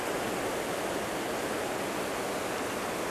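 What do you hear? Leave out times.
Steady rushing of a fast river running through rapids, an even, unbroken wash of water noise.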